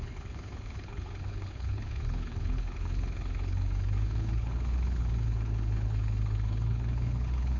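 Diesel engines of a farm tractor and a backhoe loader running. The deep low rumble gets louder and steadier about three and a half seconds in.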